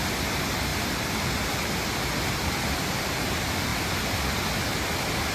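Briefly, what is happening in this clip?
Monsoon-swollen waterfall in full flood, a torrent of white water pouring over a rock face with a steady rushing roar.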